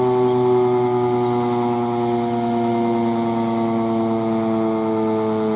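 Federal Signal Model 7 outdoor warning siren sounding its steady Alert tone during a test, a loud sustained wail whose pitch sinks slowly over the few seconds.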